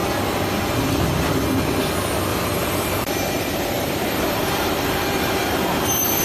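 Steady machinery noise of a CNC router workshop, a continuous mechanical hum, with a faint high whine coming in near the end.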